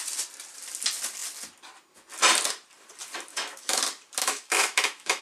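Plastic packaging film rustling and crinkling in irregular bursts as parts are unwrapped. The loudest burst comes about two seconds in, followed by a run of quick, short rustles near the end.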